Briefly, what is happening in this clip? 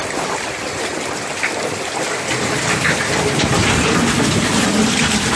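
Steady heavy rain falling on the yard, trees and porch during a summer storm, with wind in the trees.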